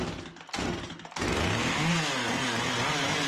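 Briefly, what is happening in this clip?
STIHL chainsaw firing in a few short bursts.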